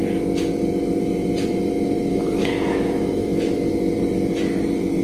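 Steady low hum made of several tones, with faint short ticks about once a second.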